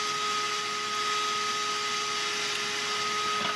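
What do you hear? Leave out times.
Mini hang-up shop vac running steadily, its motor giving a constant whine over a rushing hiss of air as it sucks sawdust off the floor through its hose and a bucket cyclone separator.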